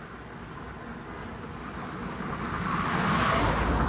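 A car driving past close by: its road and engine noise builds over a couple of seconds and peaks near the end.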